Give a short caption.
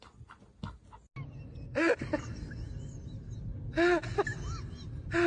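Short squeaky animal calls, each a quick rise and fall in pitch, come in quick runs of a few at a time over a low background hum. They are preceded by a few faint clicks.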